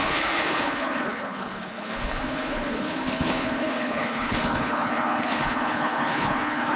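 Small quadcopter drone's propellers whining in flight. The pitch dips about a second in, then rises again and holds steady.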